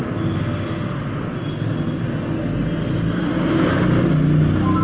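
Rumble of a passing vehicle, growing louder to a peak about four seconds in and then easing off.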